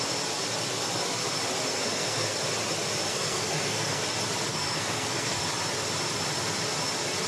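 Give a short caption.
Thrush S2R-T34 crop duster's Pratt & Whitney PT6A-34 turboprop running steadily, with a high turbine whine over the propeller noise.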